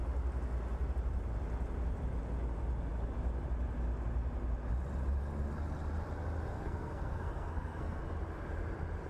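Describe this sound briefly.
Four-car diesel railcar set pulling out of the station, its underfloor diesel engines running under power as the cars roll past with a deep, steady rumble.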